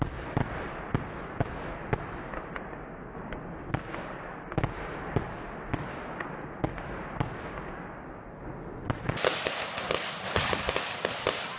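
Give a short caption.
Aerial fireworks going off one after another.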